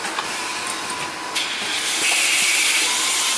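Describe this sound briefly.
Automatic two-colour pad printer running through its print cycle.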